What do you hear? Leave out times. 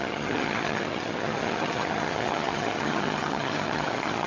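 DAF articulated lorry with a curtainsider trailer driving past and pulling away: diesel engine running under tyre rumble and trailer rattle.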